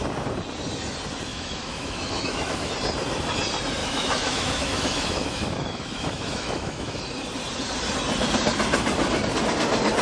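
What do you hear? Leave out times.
Freight train of high-sided open-top cars rolling past at close range: a steady rumble of steel wheels on rail with repeated clattering as the wheels cross the rail joints, swelling and easing slightly as the cars go by.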